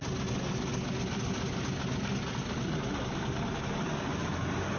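Bus engine idling steadily, with a loud even hiss over it from a faulty recorder. Both start abruptly just after the beginning.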